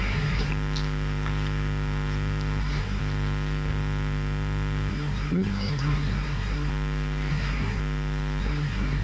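Steady electrical mains hum, with a few faint ticks and soft rustles and one brief soft bump a little before five and a half seconds in.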